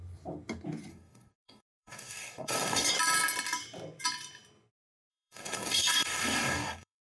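Dry cereal poured from a box into a metal water bottle, the pieces rattling and ringing against the inside, in two pours with the second shorter. Before that come a few small clicks as the bottle's lid is taken off.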